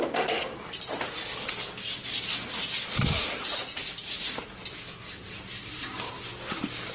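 Rubbing and scraping handling noise from a phone's microphone as the phone is moved about in the hand, irregular and scratchy, with a louder scrape at the start and a dull thump a little past the middle.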